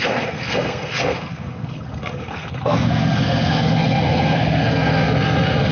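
A few light clicks, then about three seconds in an engine comes in suddenly and runs steadily, growing slowly louder.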